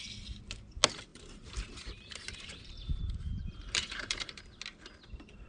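Handling noises in a kayak as a northern pike is held on a metal lip-grip tool: scattered sharp clicks and knocks, the loudest about a second in and a cluster about three and a half seconds in, with a low thump between them. Faint bird chirps are heard now and then.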